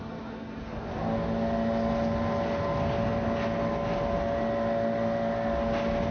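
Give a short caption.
Steel roller coaster train running along its track.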